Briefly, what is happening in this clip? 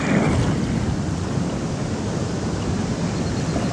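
Steady rush of river water pouring over a low dam, mixed with wind noise on the microphone.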